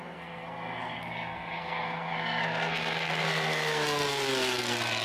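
Single-engine propeller aerobatic plane making a low fly-by. Its engine grows louder to a peak about four seconds in, and its pitch drops as it passes.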